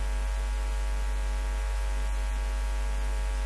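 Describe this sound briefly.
Steady electrical mains hum with no let-up: a strong low drone with a ladder of evenly spaced higher overtones above it, and no voices heard over it.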